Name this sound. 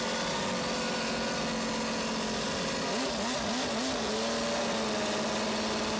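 car engine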